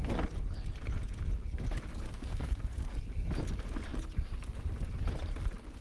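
Transition Sentinel mountain bike rolling fast over rocky singletrack and slickrock, its tyres and frame clattering over the rocks, with a deep wind rumble on the camera microphone.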